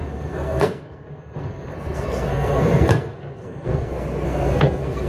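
Aerial fireworks shells bursting: four sharp bangs, right at the start, just under a second in, about three seconds in and near five seconds, with a low rumble between them.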